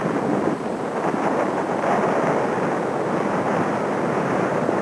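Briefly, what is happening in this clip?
Wind blowing across the camera's microphone: a steady rushing noise.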